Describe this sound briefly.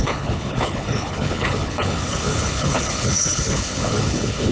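Passenger coaches rolling slowly past on jointed track.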